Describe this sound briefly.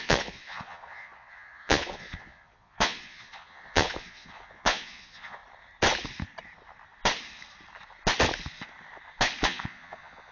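Rifle fire.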